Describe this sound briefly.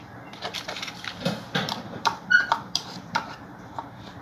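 Plastic toy cookware and toy food pieces clicking and clattering as they are handled and dropped into a small plastic toy pot. The knocks come irregularly in busy clusters, with quieter gaps.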